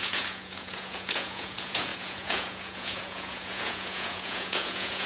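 Crinkling and tearing of shiny gift wrapping as a package is unwrapped, with scattered sharp crackles and clicks.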